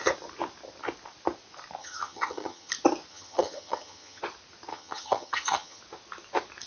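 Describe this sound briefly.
Close-miked eating of a soft, wet potato and tomato gratin: chewing and mouth noises in irregular noisy bursts with quiet gaps between.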